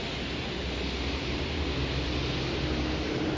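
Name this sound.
ambient noise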